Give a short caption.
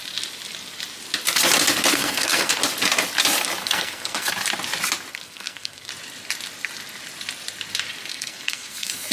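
Minced meat and vegetables sizzling hard in a frying pan as they are stirred with a wooden spatula.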